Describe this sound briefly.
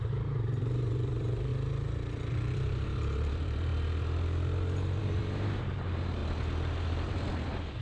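Single-cylinder four-stroke Honda CG Titan 150 motorcycle engine with an aftermarket G-Moto exhaust pulling steadily while riding.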